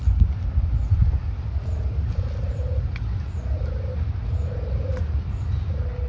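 A bird calls about five times in a row, each a short, low, rough note, starting about one and a half seconds in, over a steady low rumble.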